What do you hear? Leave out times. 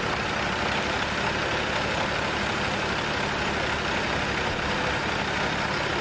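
Two diesel tractor engines, a Ford 3600 and an Indo Farm 3055, idling steadily while chained back to back before a tug-of-war pull.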